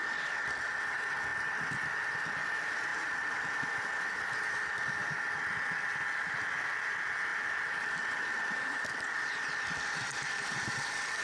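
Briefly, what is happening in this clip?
Model train running along its track, heard close up from a camera car riding on it: a steady high-pitched whine over constant rolling noise.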